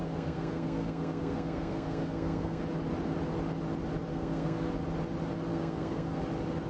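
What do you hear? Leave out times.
Motorboat engine running steadily at cruising speed, a constant droning hum.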